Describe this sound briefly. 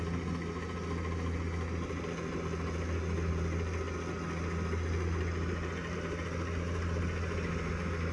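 Kubota DC-70G combine harvester's diesel engine running steadily as the tracked machine drives through a soft, wet rice field.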